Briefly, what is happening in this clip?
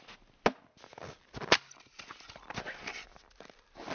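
Footsteps crunching through deep snow, a few heavy steps.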